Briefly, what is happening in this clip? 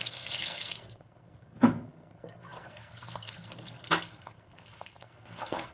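Water splashing and sloshing in irregular bursts as laundry is washed, with a few sharp knocks.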